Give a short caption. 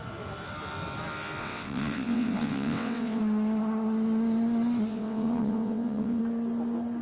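Škoda Fabia S2000 rally car's naturally aspirated 2.0-litre four-cylinder engine held at high revs as the car passes at full stage speed, the pitch dipping briefly at each gear change and climbing again.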